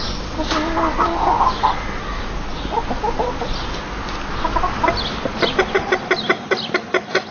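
Appenzeller Barthuhn chickens clucking softly, with a run of quick clicking sounds over the last couple of seconds.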